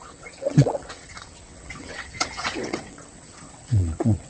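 Hands groping through shallow muddy water for fish, with scattered small splashes and sloshing. Short bits of a man's voice or grunts come about a second in and again near the end.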